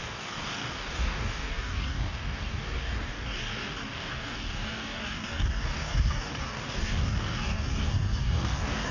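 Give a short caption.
City street traffic with trolleybuses and buses moving over a slushy road, wind buffeting the microphone.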